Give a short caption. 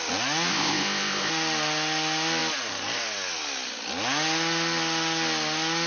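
Stihl MS 180 two-stroke chainsaw with a freshly sharpened chain cutting rounds off a birch log.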